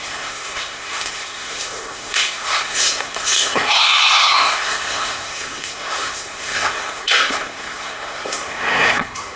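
A farm animal bleats once, a wavering call about a second long, about four seconds in, among scattered sharp clicks and knocks.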